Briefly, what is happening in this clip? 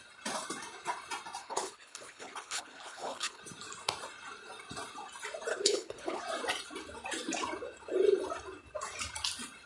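Irregular small splashes and drips of water, with scattered sharp clicks and knocks.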